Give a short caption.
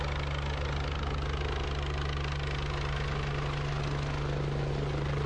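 A helicopter coming in to land close by, its rotor beating steadily and engine running loud over a rushing noise as the downwash blows across the dirt.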